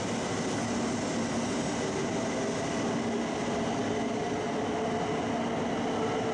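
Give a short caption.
E2 series Shinkansen train moving along the platform track.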